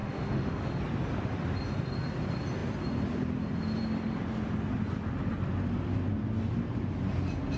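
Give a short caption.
Steady street noise from traffic, with a low engine hum running under it.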